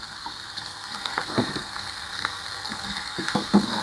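Carrot, mushrooms, ginger and garlic sizzling steadily in hot oil in a nonstick frying pan. A wooden spatula scrapes and knocks against the pan several times as they are stir-fried.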